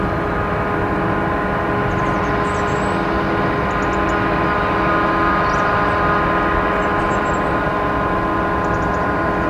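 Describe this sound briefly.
Claas forage harvester and tractor working in a maize field.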